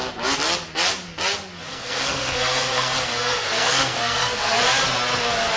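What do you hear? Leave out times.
Twin-turbo four-rotor rotary engine in a Nissan Silvia S15 revving again and again, its pitch rising and falling, with sharp pops and crackles from the exhaust.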